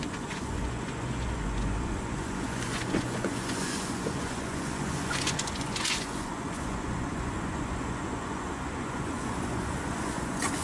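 A person shifts on a leather rear seat and climbs out of a car through the rear door, over a steady low rumble. There are two sharp clicks a little over two and a half seconds in as the door opens, a louder click about five and a half seconds in, and one more click near the end.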